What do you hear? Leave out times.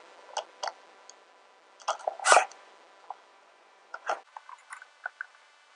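Workshop handling sounds: irregular clicks, knocks and scrapes of timber battens and hand tools being moved and fitted on a wooden workbench.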